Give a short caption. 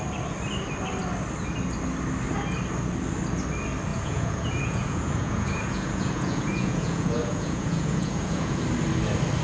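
Outdoor ambience.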